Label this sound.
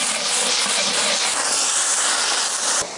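knife chopping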